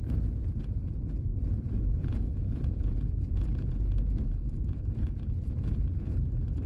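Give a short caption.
A car driving over wet cobblestones, heard from inside the cabin: a steady low rumble of tyres on the stone road, with scattered light knocks.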